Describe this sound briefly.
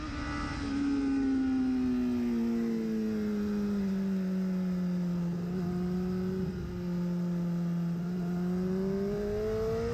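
Honda CBR600RR inline-four sport bike engine running hard on track.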